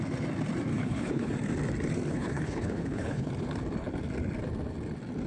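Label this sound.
toy car wheels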